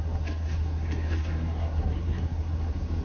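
Steady low hum of an idling vehicle engine, with faint voices talking underneath.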